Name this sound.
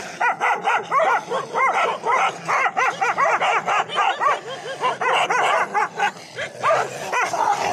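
dog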